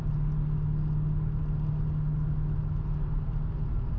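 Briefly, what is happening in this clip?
Steady engine and road noise from a 2003 Mercedes-Benz E500 4Matic's 5.0-litre V8 while driving. The low engine note drifts slightly in pitch.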